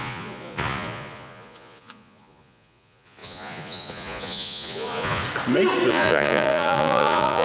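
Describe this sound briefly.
A basketball bouncing on a hardwood gym floor, each thud ringing on in the hall, with people's voices.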